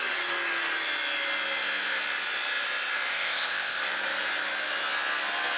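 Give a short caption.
Electric angle grinder with an abrasive cut-off disc cutting through a steel pipe, running without a break. The motor's whine sags and recovers several times as the disc bites into the metal.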